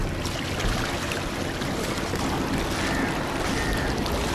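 Steady wash of small waves on a rocky shore, with wind rumbling on the microphone.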